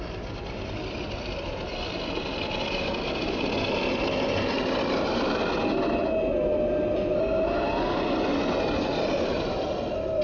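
Remote-control M1A2 Abrams model tank driving over gravelly sand. Its electric drive motor and metal gearbox whine, and its metal tracks with rubber pads clatter, growing louder through the first half as it comes close.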